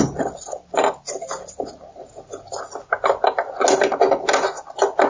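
High beam bulb being twisted and worked loose in its socket in the plastic headlight housing: a run of small plastic clicks and scraping rubs from the gloved hand, growing busier and louder through the second half.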